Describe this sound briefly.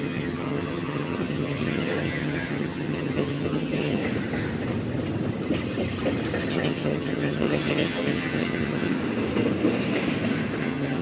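Intermodal freight train of highway trailers on flatcars rolling past close by: a steady rumble of car wheels with a dense clatter over the rail joints.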